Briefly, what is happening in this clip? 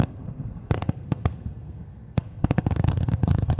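Fireworks barrage.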